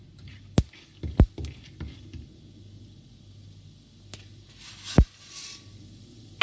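Mustard seeds popping in hot cooking oil in a frying pan: a few scattered sharp pops, the loudest about a second in and about four and a half seconds in, with a short crackle near the end. The popping is the sign that the oil is hot enough for tempering.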